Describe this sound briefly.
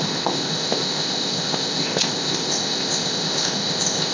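Steady high-pitched insect drone.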